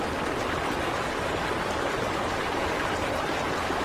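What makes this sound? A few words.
aquarium filter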